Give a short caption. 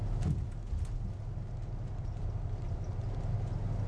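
Inside a moving bus: a steady low engine drone and road rumble, with occasional light rattles.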